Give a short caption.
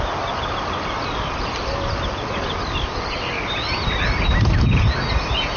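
Small birds singing and chirping, many short rising and falling notes.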